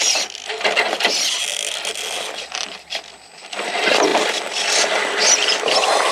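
Small radio-controlled scale crawler truck working over loose stone and gravel: irregular crunching and clicking of its tyres on the rocks, loudest about four seconds in.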